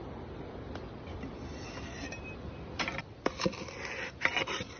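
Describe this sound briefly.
Wooden spatula scraping and stirring caramelized onions around a dark metal frying pan.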